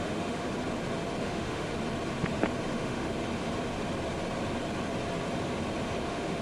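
Steady cockpit noise of a twin-engine business jet in level flight: an even rush of air and engine noise, with two faint clicks about two and a half seconds in.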